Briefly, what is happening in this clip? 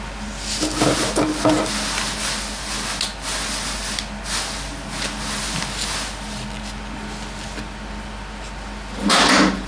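Origami paper handled and creased by fingers on a wooden tabletop.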